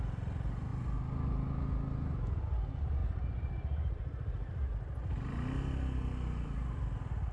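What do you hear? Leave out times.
Motorcycle engine running with a heavy low rumble, its pitch rising and falling a few times as the throttle is opened and eased.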